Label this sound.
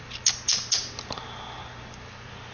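computer mouse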